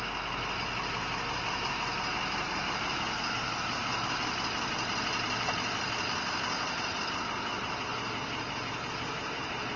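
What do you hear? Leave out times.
International VT365 6.0-litre turbo-diesel V8 of a 2008 International MXT idling steadily.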